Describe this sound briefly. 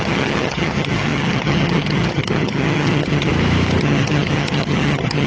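Heavy rain on a flooded street, full of sharp crackling drop impacts close to the microphone.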